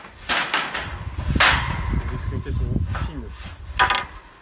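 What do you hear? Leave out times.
Wooden fence slat being pushed down and woven through a rigid welded-wire mesh panel, rubbing and knocking against the wires. There are several sharp knocks.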